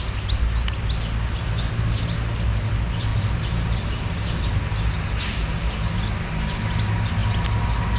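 A steady low rumble of outdoor background noise, with many small birds chirping in quick short calls over it.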